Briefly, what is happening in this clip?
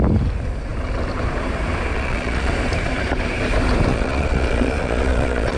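Wind buffeting a GoPro microphone while mountain biking down a dirt jump trail, with the bike's tyres rolling on dirt: a loud, deep rush of noise that dips briefly several times.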